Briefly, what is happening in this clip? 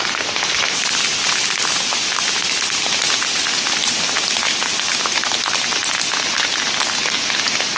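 Sleet falling at night, a steady patter of icy pellets ticking on the road, a wooden wall and roofs.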